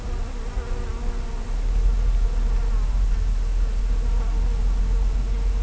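A flying insect buzzing steadily close by, its pitch wavering a little, over a low rumble.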